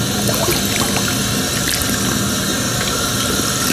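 Handheld shower spray at a salon shampoo basin running water through a client's hair, a steady hiss of water splashing into the basin, with a light click about two seconds in.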